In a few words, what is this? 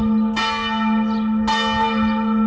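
church bell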